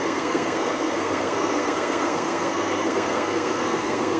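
Schaublin SV52 milling machine side-milling a cast aluminium block with a face mill under power table feed: a steady mix of spindle motor, the noisy feed drive and the cutter chipping through the aluminium.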